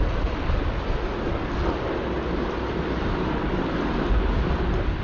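Wind rushing and buffeting over the microphone of a camera on a moving bicycle, a steady uneven low rumble, with the hiss of tyres rolling on a wet road.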